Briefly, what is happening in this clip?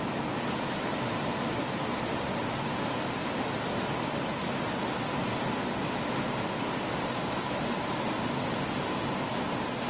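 Darnley Cascade, a broad, low waterfall, spilling over a rock ledge: a steady, even rush of falling water.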